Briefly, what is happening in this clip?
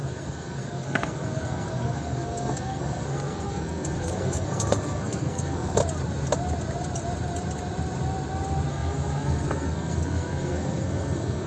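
Car driving on a wet road, heard from inside the cabin: a steady low engine and road rumble with tyre noise. A faint whine rises slowly in pitch several times as the car gathers speed.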